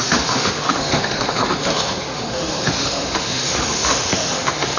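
VEX competition robots driving during a match: a steady hiss of motors and room noise, with scattered sharp knocks as robots and plastic triballs hit the field and its walls.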